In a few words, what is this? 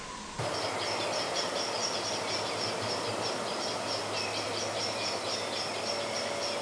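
owl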